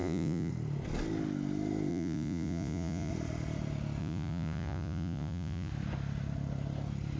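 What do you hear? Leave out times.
Dirt bike engine heard from on the bike, revving up and dropping back again and again as the rider accelerates and shifts.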